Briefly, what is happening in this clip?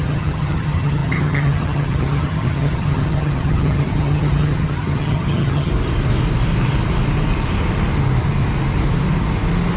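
Street traffic: vehicle engines running with a steady low rumble.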